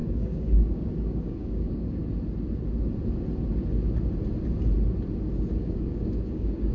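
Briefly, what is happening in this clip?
Cabin noise of an Airbus A320-family airliner taxiing: a steady low rumble of the engines at idle.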